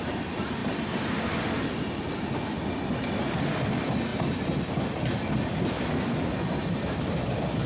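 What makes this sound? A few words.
passenger train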